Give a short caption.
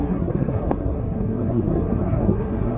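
Steady outdoor noise with a low rumble and hiss.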